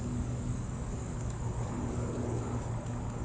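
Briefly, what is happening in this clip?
Steady low hum of running machinery over a low rumble, with a few light clicks of wire being handled.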